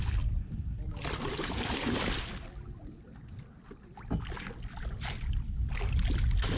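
Low wind rumble on the microphone, with a splashing burst about one and a half seconds in as a hooked black drum thrashes at the surface beside the kayak.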